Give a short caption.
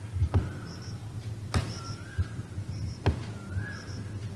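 A dozen or so sharp, irregularly spaced clicks from a computer mouse and keyboard being worked, over a low steady hum.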